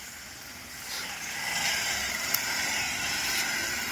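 Motorcycle engine running at low speed as the bike rides the practice course, growing louder about a second in as it comes closer.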